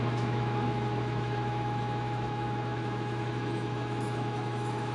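Metal lathe running with a steady low hum and a faint whine, no cutting.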